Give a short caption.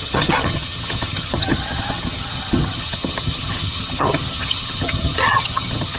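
Steady hiss of an aluminium pot of water and liver heating on the stove, with a few sharp clinks and taps as seasoning is spooned in and a metal spoon stirs the pot.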